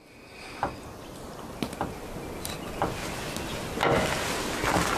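A handful of light knocks and clicks, spread a second or so apart, the loudest about four seconds in, over a faint steady background hiss.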